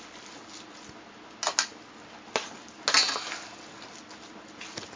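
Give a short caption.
A metal spoon stirring mashed sweet potato and potato in a stainless steel bowl, making irregular scrapes and clinks against the bowl.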